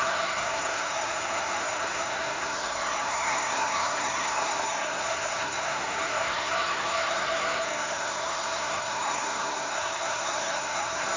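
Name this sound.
heat gun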